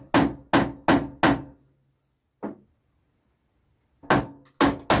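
Hammer tapping on metal to persuade a part of the Riley 9 engine install that would not sit down into its seat. Five quick ringing strikes about a third of a second apart, one lighter tap, then another quick run near the end.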